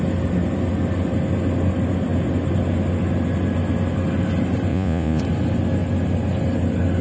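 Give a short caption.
Steady low rumble and hum of distant engines and machinery across a harbour.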